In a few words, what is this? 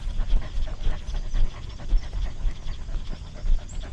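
dog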